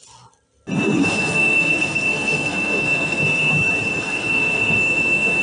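Gas burner of a homemade forge built from an old gas cylinder, running with a steady rushing noise and a single high whistling tone, starting suddenly about a second in.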